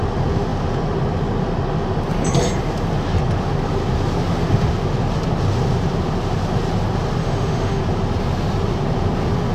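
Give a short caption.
Hurricane winds and rain beating on a stopped vehicle, a steady rushing noise.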